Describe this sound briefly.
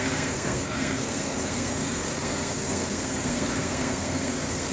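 Steady hiss of coolant mist spraying from a nozzle over a CNC machining centre's running spindle, as a flat drill bores into a tapered part. A few faint, short bursts of cutting noise rise now and then.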